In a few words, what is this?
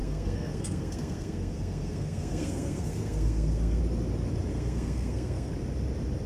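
wind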